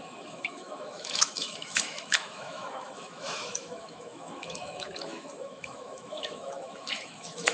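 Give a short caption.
Hands rubbing and swishing soaked chickpeas in a bowl of water to loosen their skins, with water dripping and splashing from the hands. It is faint.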